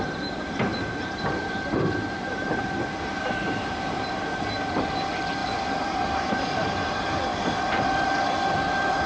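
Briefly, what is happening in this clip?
LSWR S15 4-6-0 steam locomotive No. 506 and its tender coasting slowly into a station, growing louder as it approaches, with clanks and knocks from wheels and rail joints over a steady high-pitched squeal.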